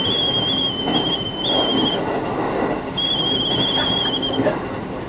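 Train running along the track with a steady rumble, and a thin, high, wavering wheel squeal twice: through the first two seconds and again from about three to four and a half seconds in.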